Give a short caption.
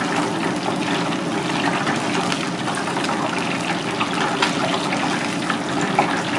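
Battered fish fillet deep-frying in hot oil: the oil bubbles and crackles steadily with a dense spatter of tiny pops.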